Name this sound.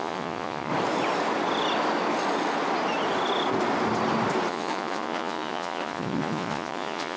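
ambience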